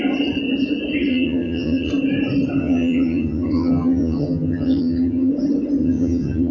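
Small birds chirping over a steady low electric hum from trains standing at the station, with a thin high whine that stops about halfway through.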